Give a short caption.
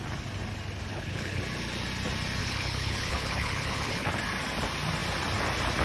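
Motorcycle engine idling with an even, rapid beat.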